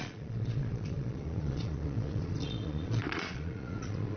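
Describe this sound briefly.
Two people eating rice and fried chicken by hand from glass plates: chewing, with a few sharp clinks against the plates over a steady low hum.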